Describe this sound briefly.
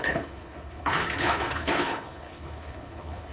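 Kitchen utensils clattering as spices are added to an aluminium pressure cooker: one sharp knock.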